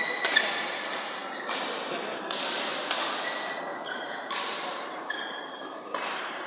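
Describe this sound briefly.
Badminton rally.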